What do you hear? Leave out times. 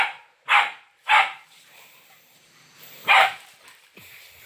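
Hunting dog barking at a monitor lizard held at bay by its tail. About twenty short barks come in quick runs, broken by two short pauses.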